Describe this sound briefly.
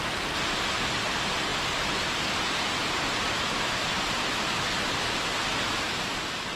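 Waterfall pouring steadily into a rocky pool, a dense even rush of water.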